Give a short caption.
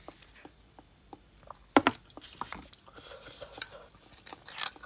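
Close-miked eating of braised beef bone marrow: soft chewing and slurping of the marrow, with a metal spoon scraping and clicking against the bones.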